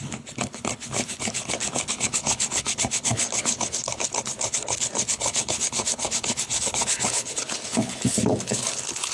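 Rapid, even back-and-forth scraping strokes, several a second, as a mailed package is worked open by hand. One stroke about eight seconds in is louder and deeper.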